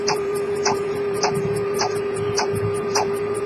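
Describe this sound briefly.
Edmond Mathey-Tissot minute repeater pocket watch movement ticking steadily as its escapement runs, with a steady low hum underneath.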